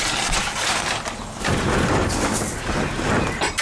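A few knocks and rattles as a greenhouse's sliding door of metal frame and plastic panels is pulled open, with a sharper clatter near the end.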